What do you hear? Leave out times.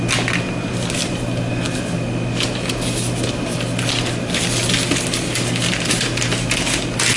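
Parchment paper rustling and crinkling under hands as a sheet of puff pastry is laid down and pressed flat.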